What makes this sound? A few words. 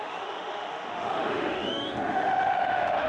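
crowd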